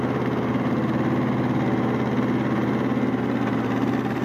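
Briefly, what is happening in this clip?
Goldoni 926 compact tractor engine running steadily under load, driving a rotary tiller through its PTO shaft as the tiller churns the soil.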